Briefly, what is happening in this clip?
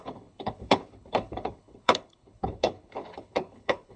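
Rear mounting plate of a console lockbox being worked over its studs inside a pickup's centre console.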